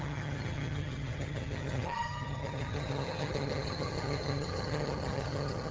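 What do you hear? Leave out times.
Diesel passenger train passing at close range.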